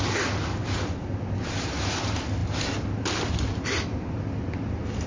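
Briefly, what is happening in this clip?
Crumpled brown packing paper crinkling and rustling as a cat moves through it, in irregular bursts.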